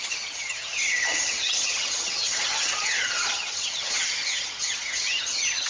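Tropical forest ambience: many small birds chirping and calling in quick short notes over a steady background hiss.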